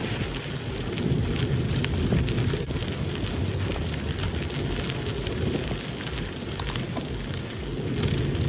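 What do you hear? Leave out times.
Bicycle tyres rolling and crunching steadily over a fine-gravel trail.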